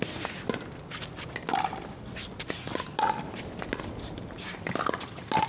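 Pickleball paddles striking a plastic pickleball in a rally of soft shots at the net: sharp hits about once or twice a second, uneven in loudness.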